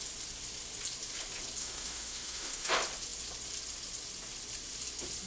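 Cubed chicken breast frying in oil in a nonstick skillet, a steady sizzle with fine crackling pops as the pieces brown and crisp. A brief louder noise cuts in about two and a half seconds in.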